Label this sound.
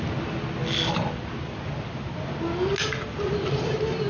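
handheld whisk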